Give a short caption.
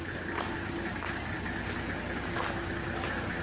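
A vehicle engine idling steadily, its hum growing slightly louder, with a few faint clicks.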